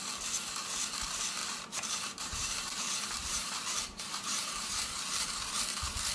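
Hand-cranked spiralizer shaving a raw golden beet into ribbons: a steady scraping, shredding rasp as the blade cuts, with a few brief breaks.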